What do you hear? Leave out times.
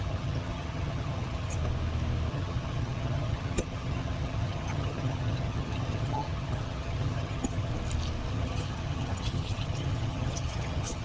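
Chicken fingers frying in hot cooking oil: a steady sizzle with scattered sharp pops and crackles, over a steady low hum.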